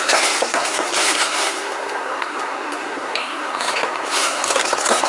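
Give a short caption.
Plastic bag rustling and crinkling.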